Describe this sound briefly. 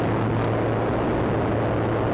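Suzuki GSX-R1100 inline-four engine running steadily at road speed under heavy wind noise on the rider's microphone. The engine note steps up and down in pitch a few times as the throttle and gears change.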